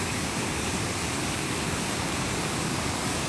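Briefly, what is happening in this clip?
Steady rushing of a creek and small waterfall, an even hiss of moving water.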